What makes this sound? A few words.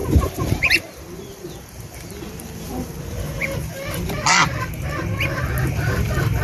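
goose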